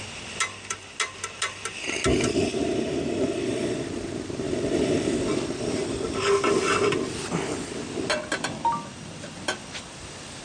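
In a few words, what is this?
knocking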